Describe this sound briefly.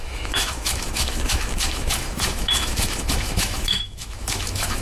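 Stone pestle pounding shrimp paste, shallots and lemongrass in a granite mortar: irregular clicks and dull knocks of stone on stone.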